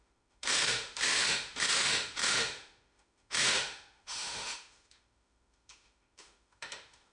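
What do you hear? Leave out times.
Cordless impact wrench with a 19 mm socket hammering the lug nuts off a Porsche Cayman's front wheel. It comes in loud bursts.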